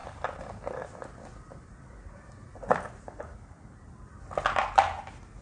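Small cardboard box being turned over in the hands: light rubbing and tapping of fingers on the card, with a sharper knock about halfway through and a few louder taps near the end.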